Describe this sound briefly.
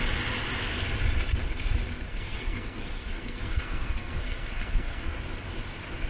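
Mountain bike rolling fast down a dirt singletrack: steady tyre-on-dirt and bike noise, with wind buffeting the microphone in an irregular low rumble.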